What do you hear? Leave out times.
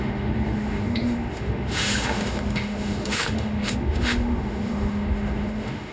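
Steel shovel blade striking and scraping into stony soil.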